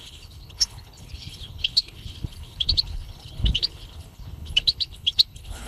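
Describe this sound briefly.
European goldfinch singing.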